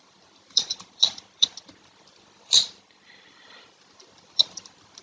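Scattered keystrokes on a computer keyboard, about ten in all, in two short runs, with one louder key press near the middle.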